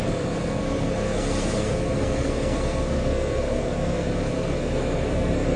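Steady low rumble with a faint continuous hum, and one brief click about a quarter of half a second in.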